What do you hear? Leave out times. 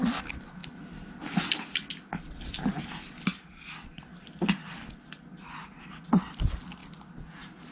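Pomeranian dogs jostling right at the phone, giving short growls among irregular rustles and clicks.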